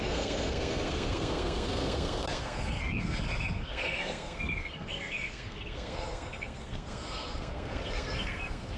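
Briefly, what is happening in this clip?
Surf on a rocky shoreline with wind buffeting the microphone.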